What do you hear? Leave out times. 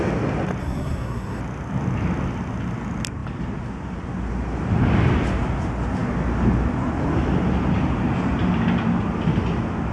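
Outdoor background noise: wind buffeting the microphone over a low rumble like distant traffic, swelling and easing.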